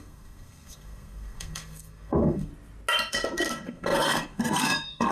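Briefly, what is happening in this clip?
Cake flour sifted through a stainless mesh sieve over a glass bowl. First come a few scattered clinks and knocks of metal on glass.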